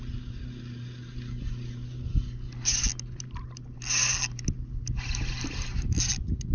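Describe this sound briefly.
A steady low hum throughout.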